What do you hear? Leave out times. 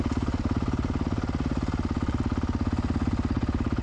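Dirt bike engine running steadily at low trail speed, heard close up from the bike that carries the camera.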